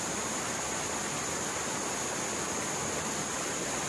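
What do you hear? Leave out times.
Mountain stream in flood after heavy rain, fast water roaring steadily.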